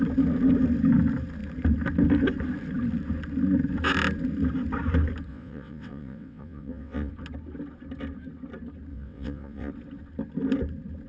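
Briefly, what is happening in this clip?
Water sloshing and splashing around the hulls and trampoline of a capsized catamaran, close to the camera, with wind buffeting the microphone.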